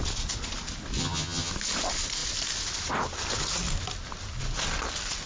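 Rustling and crackling of brush and twigs as hunters and dogs move through swamp undergrowth, with a few short snaps and one louder rustle a little past halfway.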